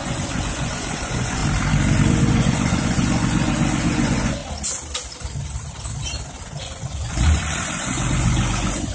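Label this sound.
dump truck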